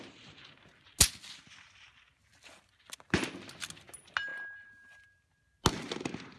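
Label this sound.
rifle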